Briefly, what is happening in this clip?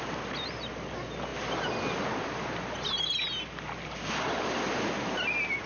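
Sea surf breaking on a shingle beach.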